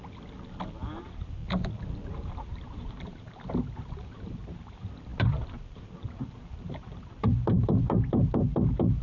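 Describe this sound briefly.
Irregular knocks and thumps over a steady low rumble.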